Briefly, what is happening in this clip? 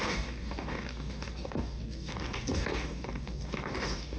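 Gloved hands crumbling dried Ajax, Pine-Sol and Palmolive paste in a plastic tub: dry, crunchy crackles and sharp snaps at irregular intervals, with a softer gritty crumbling between them.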